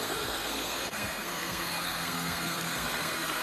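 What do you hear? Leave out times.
LG CordZero A9 Kompressor cordless stick vacuum running steadily at normal speed, its multi-purpose floor head pushed over carpet and sucking up debris. The sound is a steady airflow hiss with a faint high whine.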